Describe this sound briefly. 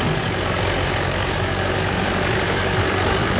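Mahindra 575 DI tractor's four-cylinder diesel engine running hard under the heavy load of a mud-filled trolley.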